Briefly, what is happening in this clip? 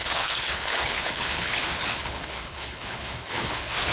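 Gift wrapping rustling and crinkling as it is unwrapped by hand, with a few sharper crackles along the way.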